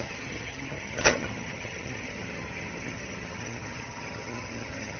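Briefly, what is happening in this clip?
Hitachi hydraulic excavator's diesel engine running steadily while it digs.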